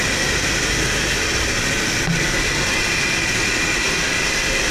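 Flour-battered chicken pieces deep-frying in a wok of hot oil, a steady sizzle. One short knock about two seconds in.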